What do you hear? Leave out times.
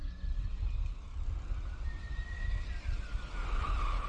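Wind rumble on the microphone over road noise.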